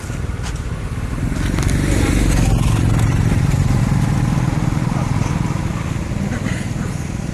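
A motorcycle passing on the road, growing louder to a peak about two and a half seconds in and then fading as it goes by.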